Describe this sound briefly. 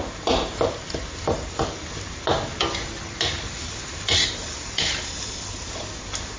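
Spatula scraping and knocking against a wok as boiled jackfruit pieces are stir-fried, over a steady sizzle.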